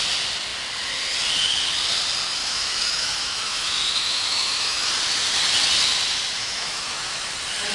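Radio-controlled off-road buggies running on the track: a high motor and gear whine that rises and falls as the cars speed up and slow down, over a steady hiss.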